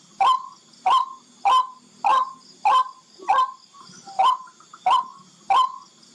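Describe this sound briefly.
White-breasted waterhen calling.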